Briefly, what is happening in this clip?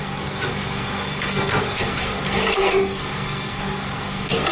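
Rustling and clicking of a flat ribbon cable and its plastic connector being handled and pushed onto a motherboard's serial (COM) port pin header, in a handful of short spells, over a steady low hum.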